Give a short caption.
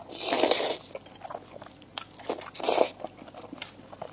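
Close-miked mouth sounds of oysters being bitten off bamboo skewers and chewed: irregular sharp clicks and smacks.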